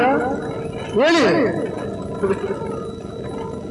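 A man's voice through a microphone and PA, trailing off, then one short drawn-out call with its pitch rising and falling about a second in, followed by a pause with a faint steady hum.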